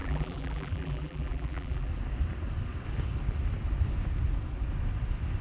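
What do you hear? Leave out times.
Wind buffeting the microphone of a car driving slowly along a paved road: an uneven low rumble with faint road noise, and no distinct events.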